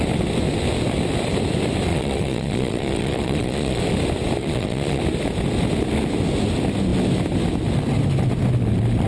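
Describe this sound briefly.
Toyota Corolla 1.6 rally car's four-cylinder engine running hard under load, heard from the outside of the car with heavy wind rush over the microphone.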